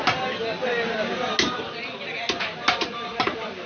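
Butcher's cleaver chopping goat meat and rib bone on a wooden log chopping block: about seven sharp chops at uneven intervals, two close together at the start and a quick cluster near the end, over background market chatter.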